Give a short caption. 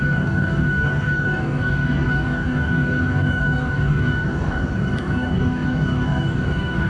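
Boeing 737-800 cabin noise over the wing while taxiing, its CFM56 jet engines at low power: a steady rumble with a constant high-pitched whine, holding level throughout without spooling up.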